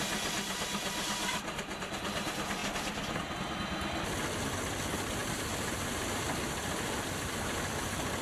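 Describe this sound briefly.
A steady hissing rush from old sawmill and steam machinery, cut off and changing abruptly several times.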